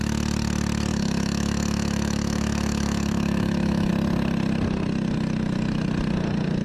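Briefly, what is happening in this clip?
Briggs & Stratton LO206 single-cylinder four-stroke kart engine running steadily at low revs, its pitch wavering a little.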